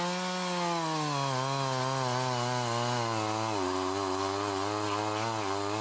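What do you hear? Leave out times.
Gas chainsaw with a newly fitted chain cutting through a log.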